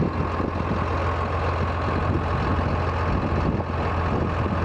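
John Deere 8410 tractor's six-cylinder diesel engine idling steadily, with a steady whine over the low engine hum.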